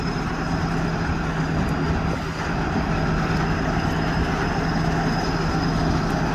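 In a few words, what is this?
crawler tractor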